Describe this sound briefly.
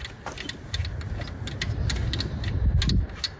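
Scattered light metal clicks and clinks from hand tools and engine parts being handled.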